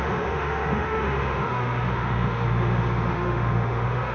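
Tractor engine running steadily under load while pulling a plough through a paddy field, a continuous low hum.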